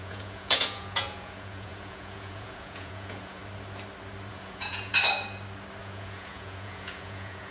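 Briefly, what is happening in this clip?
Metal ladle clinking and scraping against a metal wok while stirring cinnamon sticks and star anise in hot oil.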